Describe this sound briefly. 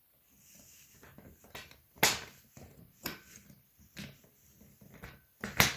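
Sharp plastic clicks and knocks from a hand working the TSA combination lock and its release slider on a hard-shell suitcase.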